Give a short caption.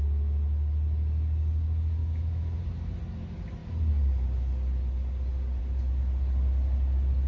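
Scania OmniCity single-deck bus heard from inside the saloon.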